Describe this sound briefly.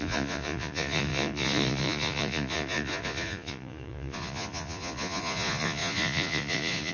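Steel turning chisel cutting into a large wooden blank spinning on a wood lathe: a continuous rough scraping of the cut.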